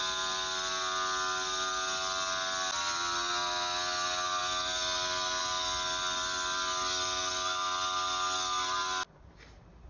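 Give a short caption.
Handheld electric atomizer spray gun running and misting disinfectant.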